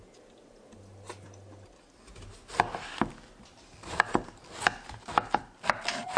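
Kitchen knife chopping a round summer squash on a wooden cutting board: a quick run of sharp knocks of the blade meeting the board, about three a second, starting a few seconds in.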